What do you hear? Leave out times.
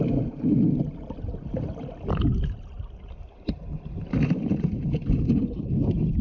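Muffled underwater sound of moving river water heard by a submerged camera.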